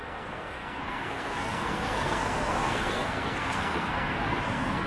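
Road traffic heard from a moving bicycle: a car passes, its tyre and engine noise swelling to a peak about one and a half to two and a half seconds in and then easing off, over a steady rush of road and wind noise.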